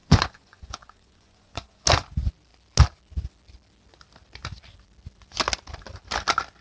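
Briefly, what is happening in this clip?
A pink printed bag being handled and folded by hand: irregular crinkling and rustling, with a few sharp clacks.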